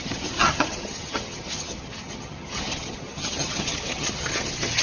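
Plastic bubble wrap crinkling and rustling in irregular crackly bursts as a wrapped unit is pulled out of a cardboard box.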